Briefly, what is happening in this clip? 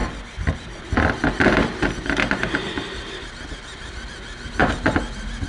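A 3D pen's nozzle scraping and tapping on a ridged plastic mat as it lays filament into holes: irregular clicks and short scrapes.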